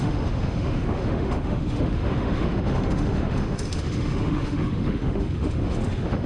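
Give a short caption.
Loud wind buffeting a ride-along camera's microphone as a full-suspension mountain bike runs fast down a jump trail, with many small knocks and rattles from the bike over the ground.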